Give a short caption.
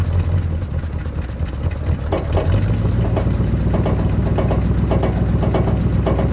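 1966 Plymouth Barracuda's 318 V8 with a two-barrel carburettor being cold-started after sitting a couple of days.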